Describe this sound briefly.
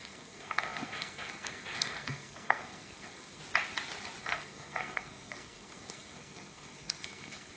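Scattered light clicks, taps and crinkles from a baby handling a plastic bottle on a bamboo mat, with a few short squeaky sounds.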